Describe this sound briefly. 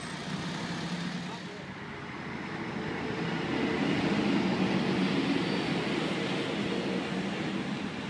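City street traffic noise.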